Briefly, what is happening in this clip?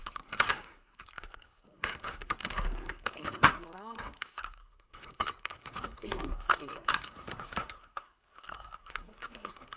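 Clear plastic packaging crinkling and clicking as pens and markers are pulled out of a moulded plastic tray and sleeve: a quick run of small sharp clicks and rustles.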